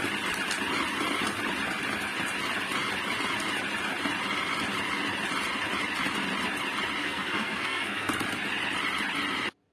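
Electric food chopper running steadily at full speed, chopping raw boneless chicken with onions, garlic and green chillies into kofta mince. The motor stops suddenly near the end.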